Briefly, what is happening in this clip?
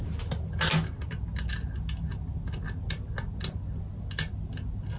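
Lock pick and tension wrench working the pins of a 40 mm Master Lock brass padlock: light metallic clicks and brief scrapes at irregular intervals, a few sharper than the rest, over a steady low hum.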